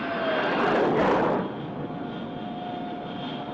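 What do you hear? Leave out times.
Jet engine of a T-2 Buckeye trainer on a carrier landing: a steady loud rush with a thin high whine.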